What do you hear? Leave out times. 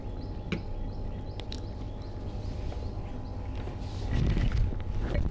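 Eating sounds: chewing mouthfuls of food.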